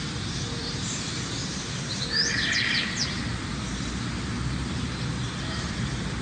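A bird chirping faintly in the background, with a brief, louder run of quick high chirps about two and a half seconds in, over a steady low background hum.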